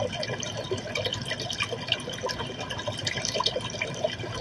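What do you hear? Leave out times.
Aquarium water trickling and dripping steadily, with many small irregular plinks and splashes.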